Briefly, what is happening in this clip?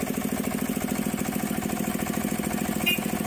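Engine of a hydraulic log splitter running steadily.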